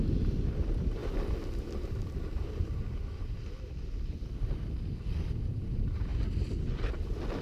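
Wind buffeting the microphone of a skier's action camera while moving downhill, a heavy steady rumble, with the hiss and scrape of skis turning on groomed snow a few times.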